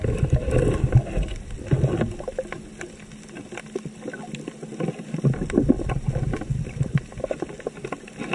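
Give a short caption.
Muffled, low rumbling and gurgling of water heard through a camera held underwater, rising and falling in surges.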